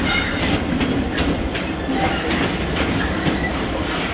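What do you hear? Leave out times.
Class 66 diesel-electric locomotive with its EMD two-stroke V12 engine running as it passes close by, wheels clicking over the pointwork.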